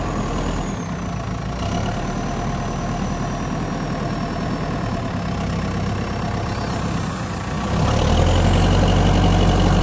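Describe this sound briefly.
Escorts backhoe loader's diesel engine running as it works the front loader bucket through soil.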